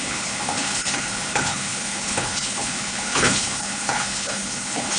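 Onions and sauces sizzling in a nonstick wok while a plastic slotted spatula stirs through them, with a short scrape against the pan every half second to a second over a steady sizzle.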